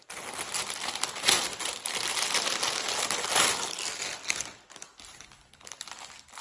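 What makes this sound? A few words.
plastic bag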